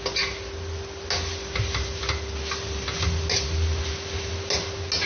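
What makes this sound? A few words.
spatula stirring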